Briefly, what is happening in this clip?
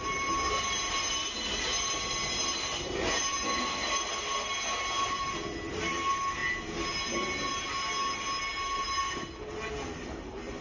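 Wheels of a JR 189 series electric train creeping through depot trackwork, squealing steadily in several high pitches, with a few clacks over rail joints.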